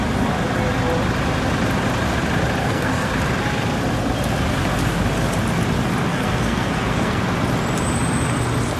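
City street traffic dominated by the steady low rumble of a heavy road vehicle's engine, with a brief high whistle near the end.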